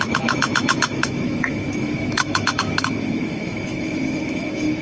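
Small steel valve-train parts (tappet buckets and shims) clinking against the aluminium cylinder head as they are set into their bores. A quick run of light metallic clinks, about seven a second, is followed by a single clink and a second shorter run about halfway through.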